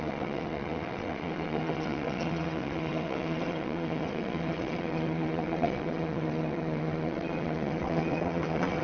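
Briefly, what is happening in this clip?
Crawler bulldozer running as it pushes through a snow pile, its diesel engine working steadily.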